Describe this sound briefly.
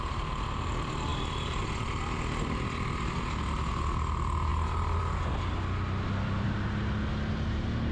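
Motorcycle engine running under way through city traffic, with wind rushing over the camera microphone.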